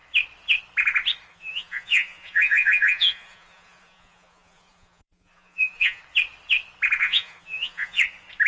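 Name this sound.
bird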